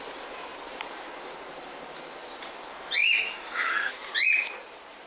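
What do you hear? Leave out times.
A bird calling.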